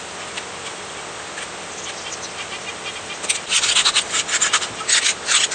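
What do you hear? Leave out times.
Enamelled copper winding wire and insulating paper rustling and scraping against an electric motor's stator as coils are pushed into its slots during rewinding.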